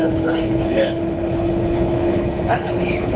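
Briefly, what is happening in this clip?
Steady running noise inside a moving electric commuter rail car, heard from a passenger seat.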